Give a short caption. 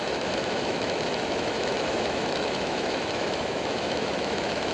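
Buell 1125R sport bike's V-twin engine running at a steady cruising speed, mixed with a constant rush of wind and road noise on the bike-mounted camera's microphone.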